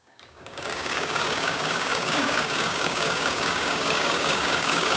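Hand-cranked Tupperware mixer whirring as its crank is turned fast, churning a liquid crème brûlée custard mix in its jug. It starts about half a second in and within a second settles into a steady mechanical whir.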